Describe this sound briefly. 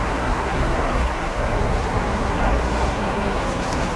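Wind buffeting the microphone over a steady low rumble of outdoor harbour ambience, uneven and gusty in the low end.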